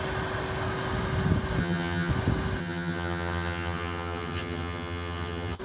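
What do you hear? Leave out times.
Makeshift charcoal forge running under forced air: a steady rush of air from an electric blower pushed through a pipe into the burning charcoal.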